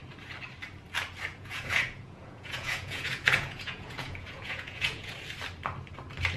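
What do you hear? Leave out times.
A toy yo-yo's packaging being pried and torn open by hand: irregular crackling with sharp snaps.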